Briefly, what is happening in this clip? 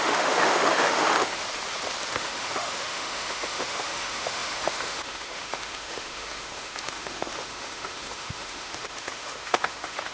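Heavy, steady rain heard from inside a canvas tent.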